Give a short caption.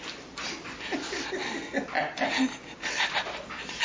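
People laughing in short bursts of chuckles, over taps and scuffs of a small dog's new rubber boots on a tile floor as it walks stiffly in them.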